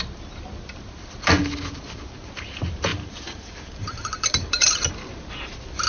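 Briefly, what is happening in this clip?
Steel kickstart shaft, return spring and sector gear of a Vespa 150 VBB engine clinking and knocking against the aluminium engine casing half as they are fitted: scattered clinks.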